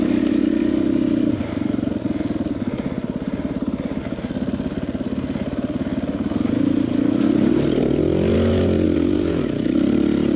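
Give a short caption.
KTM 500 EXC-F dirt bike's single-cylinder four-stroke engine running on a trail ride, its revs rising and falling with the throttle.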